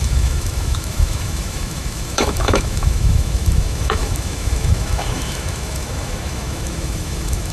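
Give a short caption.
Wooden spoon stirring and scraping a grated mixture frying in oil in a heavy pot, with light sizzling and scattered clicks of the spoon.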